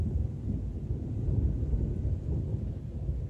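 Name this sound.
thunder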